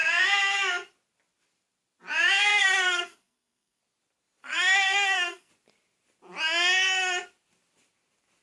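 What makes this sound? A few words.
cat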